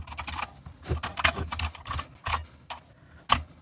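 Typing on a computer keyboard: faint, irregular keystrokes, with a pause of about a second near the end.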